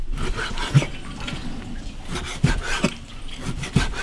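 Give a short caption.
Chinese cleaver slicing raw beef tripe on a thick wooden chopping block: a steady run of irregular knocks as the blade strikes the wood, with the scrape of the cut between them.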